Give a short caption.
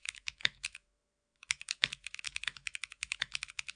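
Fast continuous typing on a Luminkey65 65% custom mechanical keyboard with lubed and filmed Cotton Candy tactile switches, a PC plate, plate foam and GMK keycaps.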